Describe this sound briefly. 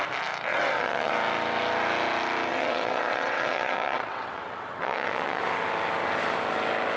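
Historic racing cars driving past one after another on a race circuit, their engines running hard and accelerating, with pitch climbing between gear changes.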